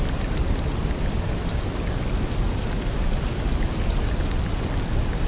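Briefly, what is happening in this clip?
Steady rain ambience: an even, unbroken hiss of rainfall over a heavy low rumble, the masking bed of a subliminal affirmation track.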